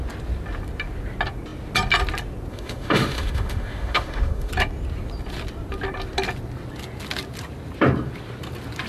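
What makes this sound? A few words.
sawmill log handling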